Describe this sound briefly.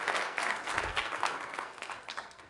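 Audience applauding.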